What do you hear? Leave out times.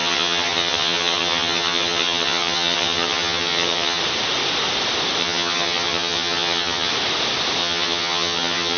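A garden waterfall gives a steady rush of falling water.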